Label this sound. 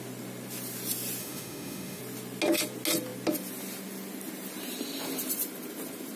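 taps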